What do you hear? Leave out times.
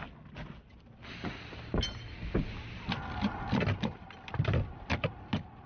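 Old asphalt shingles being scraped and pried off a wooden plank roof deck by hand tools: repeated cracks, knocks and clatters of tools and loose shingle pieces.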